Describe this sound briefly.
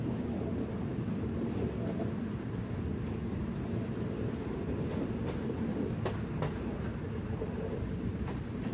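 Passenger coaches of a Thai ordinary (third-class) train rolling along the track: a steady low rumble of wheels on rail, with scattered clicks as the wheels cross rail joints.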